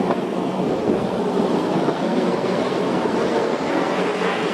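Steady rush of water and wind around a small boat under way, with wind buffeting the microphone.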